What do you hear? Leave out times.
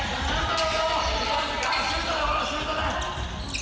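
Basketball game on a wooden gym floor: a ball bouncing in short knocks, with players' voices calling out, echoing in a large hall.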